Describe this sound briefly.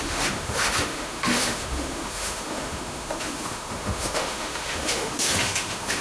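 Scattered plastic clicks and light knocks as a hand presses and fits the front cover of an ABB inverter drive.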